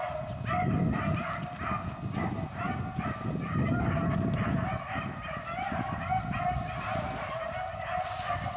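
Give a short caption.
A pack of rabbit-hunting dogs baying and barking steadily as they run a jumped rabbit.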